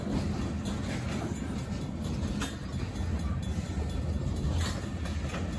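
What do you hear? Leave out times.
Freight cars of a mixed freight train rolling past at a grade crossing: a steady rumble of steel wheels on rail, with clickety-clack as the wheels pass over the joints.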